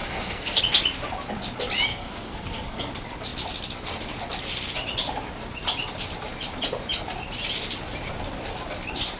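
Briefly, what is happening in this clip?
Aviary finches twittering.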